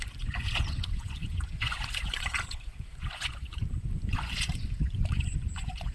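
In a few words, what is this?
water splashing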